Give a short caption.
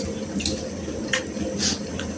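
Scattered clinks and taps of serving spoons and fingers against stainless steel bowls during a meal eaten by hand, over a steady low hum.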